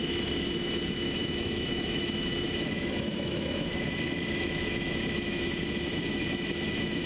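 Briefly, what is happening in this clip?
Military helicopter's turbine engines and rotor running, heard from inside the cabin: a loud, steady whine over a dense rushing noise.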